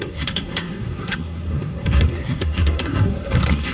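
Light, irregular metallic clicks and ticks from a bearing puller and wrench being worked on a Vincent Black Shadow's aluminium crankcase half to draw a bearing off the crankshaft. The clicks get busier, with low knocks, about halfway through.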